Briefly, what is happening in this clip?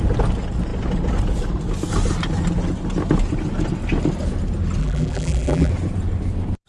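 A ute's engine and cab noise while driving over a paddock: a steady low drone with occasional knocks and rattles.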